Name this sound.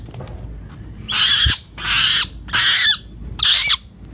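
kite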